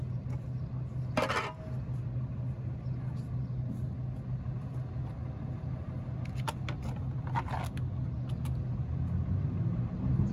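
Rear-loader garbage truck's diesel engine idling with a steady hum, with a few short, sharp bursts of noise. Near the end the engine speeds up and its pitch rises.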